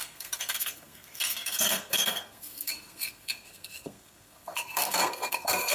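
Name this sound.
kitchen utensils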